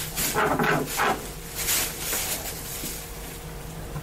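A pet making a run of short scratching, rustling noises, several close together in the first second and a half and a couple of fainter ones after.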